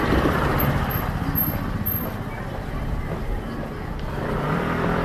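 Street traffic: a motor vehicle running close by, with a steady dense noise that swells again near the end.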